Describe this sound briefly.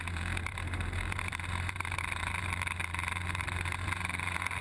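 Light aerobatic plane's propeller engine heard from inside the cockpit, a loud steady drone whose sound swells and eases several times.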